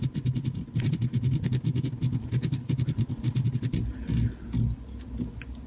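Heritage Arms Cold Shot M.O.A.B. adjustable scope base being cranked up in elevation: a quick run of small detent clicks for about four seconds, then a few single clicks.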